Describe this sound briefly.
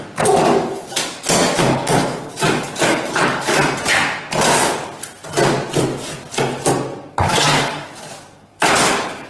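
Hand trowel scraping and turning damp granular road-base aggregate in a metal tray.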